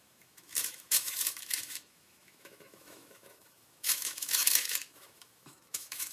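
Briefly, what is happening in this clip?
Baking paper crinkling and rustling in several short bursts as rolled dough buns are pressed down onto a paper-lined baking tray.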